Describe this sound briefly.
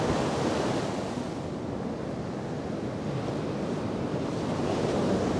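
Ocean surf breaking and washing up a steep sand beach in a steady rush that swells and eases with the waves.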